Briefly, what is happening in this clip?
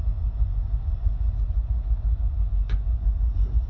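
Union Pacific freight locomotives running past, a steady heavy diesel rumble growing gradually louder, with a faint high whine that slowly rises in pitch.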